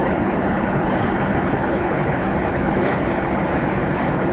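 Steady cabin noise of a Boeing 737 MAX 9 airliner in smooth cruise: an even rush of airflow and engine noise with a low hum, holding level throughout.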